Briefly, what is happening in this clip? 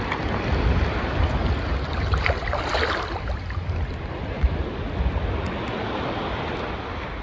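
Sea water sloshing and lapping close to the microphone, with wind buffeting the microphone as a low rumble.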